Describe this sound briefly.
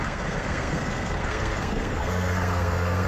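Junior Rotax kart's 125cc two-stroke engine being driven at speed.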